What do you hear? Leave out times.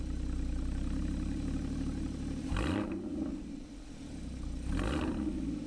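Porsche 981 Cayman S 3.4-litre flat-six running through a Soul Performance valved cutback exhaust, heard at the tailpipes.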